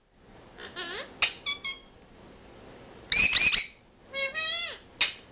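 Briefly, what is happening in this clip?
Pet parrots, an Indian ringneck parakeet and a sun conure, giving loud, harsh squawks in about seven short clusters, with a few rising-and-falling pitched calls among them. The squawking is a jealous protest: the ringneck lunges at the hand that is petting the conure.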